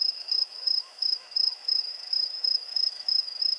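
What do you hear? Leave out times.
A cricket chirping at night.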